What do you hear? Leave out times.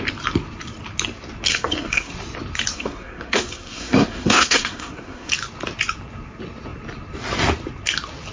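Close-miked chewing and biting of braised pork trotter, with irregular wet clicks and crunches.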